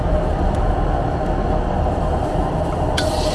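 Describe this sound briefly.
A steady low rushing throughout, as from the wok burner.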